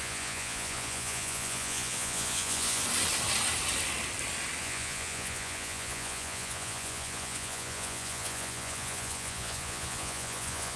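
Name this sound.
rain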